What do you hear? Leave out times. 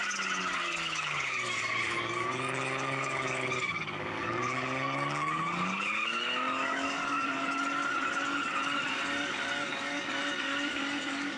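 Ford AU Falcon sedan doing a burnout: the engine runs at high revs while the rear tyres spin and screech against the bitumen.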